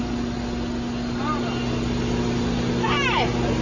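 Steady machine hum of a 400-ton Van Dorn hydraulic injection molding press running, a low electric drone with a few steady tones over it.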